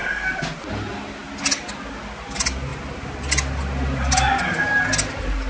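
A hand tap in a T-handle tap wrench cutting threads in a small steel part held in a vise: sharp metallic clicks about once a second as the wrench is turned, over a low hum.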